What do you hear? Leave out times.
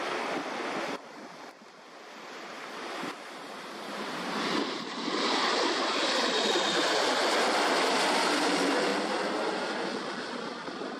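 Twin GE CF34-8E turbofan engines of an Embraer E175 at takeoff power: a steady rushing jet noise that swells as the airliner accelerates and climbs, breaking off and resuming several times.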